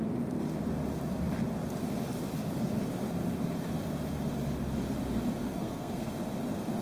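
Coal forge fire burning hard with its air blower running: a steady rushing noise of flame and forced air, with a low wind rumble on the microphone through the middle.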